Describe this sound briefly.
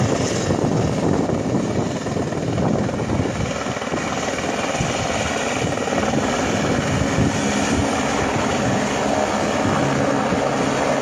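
Military helicopter hovering low over a flooded river, its rotor and engine running loud and steady, with rapid rotor chop throughout.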